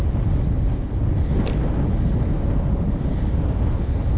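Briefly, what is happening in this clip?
Wind buffeting the microphone of a moving action camera: a loud, steady low rumble, broken by a dozen or so brief sharp clicks.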